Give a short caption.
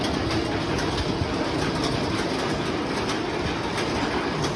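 Bolliger & Mabillard hyper coaster train running on its steel track: a steady rumble with a run of sharp, irregular clicks.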